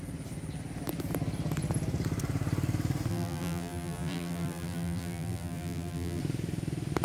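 A motor vehicle's engine running with a low, pulsing hum that grows louder about one and a half seconds in and then eases off, with a few faint clicks.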